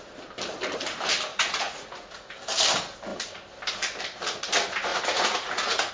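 Continuous crinkly rustling of packaging and a cricket bat cover as a bat is lifted from a cardboard box and slid out of its cover, loudest about two and a half seconds in.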